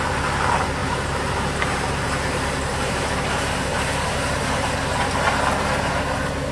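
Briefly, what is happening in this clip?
Concrete mixer truck's engine idling steadily.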